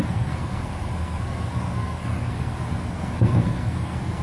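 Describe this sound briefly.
Distant aerial fireworks shells bursting: about eight dull booms spaced unevenly, several in close pairs, over a steady low rumble.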